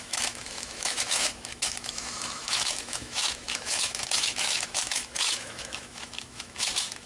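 A 4x4 Rubik's cube's plastic layers being turned by hand: quick, irregular runs of clicks and clacks, densest in the middle and thinning out near the end.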